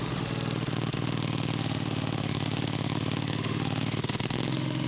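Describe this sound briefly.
Wheel Horse lawn tractor's engine running hard, its revs dipping and picking up again several times.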